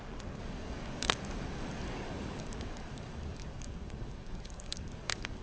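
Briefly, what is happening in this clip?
Wood campfire crackling, with sharp pops scattered irregularly throughout.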